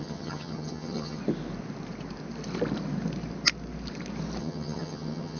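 Kayak on the open sea: steady water and hull noise with wind on the microphone, and one sharp click about three seconds in.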